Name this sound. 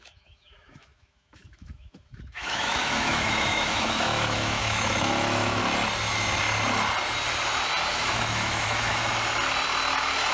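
reciprocating saw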